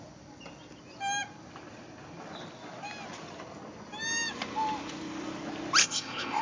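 Macaques giving short, high-pitched coo calls, a few scattered through, then a sharp rising squeal about six seconds in, the loudest sound.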